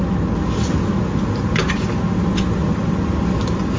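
A few light clicks of tarot cards being handled and laid on a table, over a steady low room hum.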